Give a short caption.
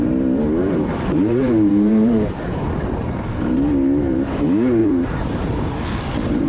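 Racing motorcycle engines running at high revs, their pitch rising and falling over and over through acceleration and gear changes.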